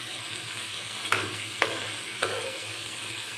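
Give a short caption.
Sardines in broth boiling hard in a metal frying pan, a steady bubbling sizzle.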